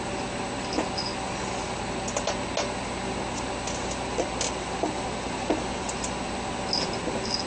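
Steady hum and hiss of room noise with about six scattered light clicks and taps, the sharpest about two and a half seconds in, and a couple of faint high blips near the end.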